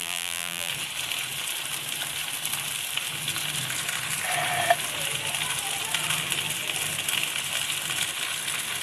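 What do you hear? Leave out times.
Cut okra sizzling in hot oil in a kadhai on a medium flame, lightly frying.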